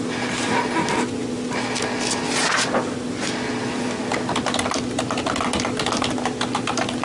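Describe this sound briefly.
Typing on a desktop computer keyboard.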